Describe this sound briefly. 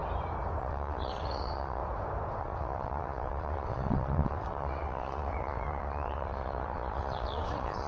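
Small birds chirping at scattered moments over a steady rushing background noise.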